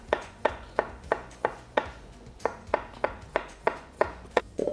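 Chef's knife slicing a red onion on a wooden chopping board, the blade knocking the board in a steady rhythm of about three strokes a second, with a short pause about two seconds in.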